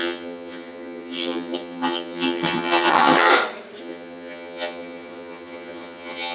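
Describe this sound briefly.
Plastic handling noise from a robot vacuum cleaner. There are scattered clicks and taps as it is turned over.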